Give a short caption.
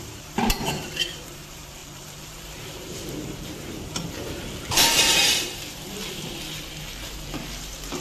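Spatula stirring ground banana-stem paste through spiced masala in a frying pan.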